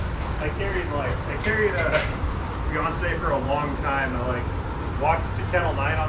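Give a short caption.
Several dogs panting, over a steady low hum.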